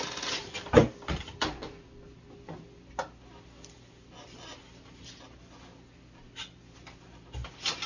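Belts and other items being handled and rummaged through in a cardboard box: scattered clicks and knocks, the loudest about half a second in, with a few smaller ones later.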